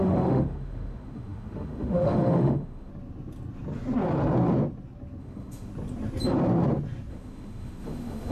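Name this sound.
windscreen wiper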